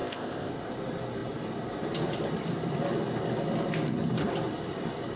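Kitchen faucet running into the sink, the stream splashing on hair and hands as dreadlocks are soaked under it. Small irregular splashes stand out, a little louder about four seconds in.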